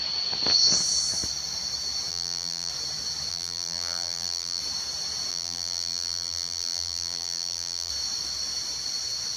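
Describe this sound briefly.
A steady, high-pitched insect chorus, droning without a break.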